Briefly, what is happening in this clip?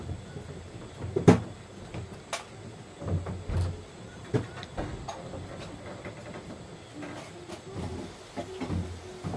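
Scattered knocks and clatter of pots, bowls and dishes being moved and set down, with bare footsteps on a wooden plank floor.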